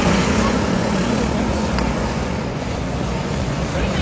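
Racing go-kart engines running as the karts lap a dirt oval, a steady drone that eases off slightly as they pull away.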